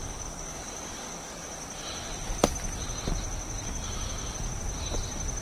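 Insects trilling steadily at a high pitch, with one sharp click about two and a half seconds in and a few fainter knocks.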